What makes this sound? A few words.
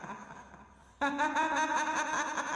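laughter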